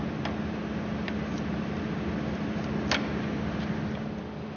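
Mecof 40C radial drilling machine running with a steady hum, while a tapping attachment is fitted into its quick-change tool holder: a few light metallic clicks, the sharpest about three seconds in.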